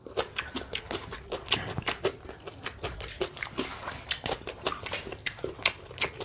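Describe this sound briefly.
A person eating close to the microphone: chewing with many short, sharp crunches and mouth clicks, one after another.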